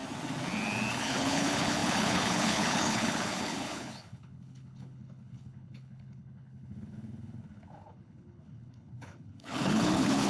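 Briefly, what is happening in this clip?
Electric drill running in several bursts, boring holes through 6 mm MDF.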